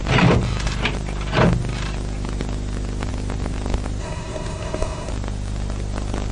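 Steady electrical hum and hiss of an old television soundtrack, with two short knocks about a second apart near the start.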